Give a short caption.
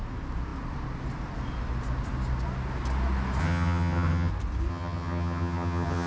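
City street traffic: a steady low rumble of car engines and tyres, with cars passing by that swell and fade several times.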